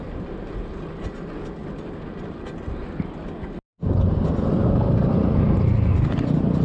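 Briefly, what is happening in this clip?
Riding noise from a bicycle on a rough village road.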